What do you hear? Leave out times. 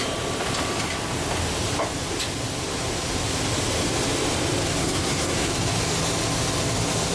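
A cellophane overwrapping machine running at production speed: rapid, continuous clicking and clacking from its wrapping mechanism over a steady hiss, with a thin steady whine in long stretches.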